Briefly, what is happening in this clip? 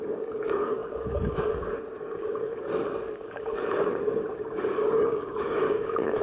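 Shallow sea water lapping at the surface.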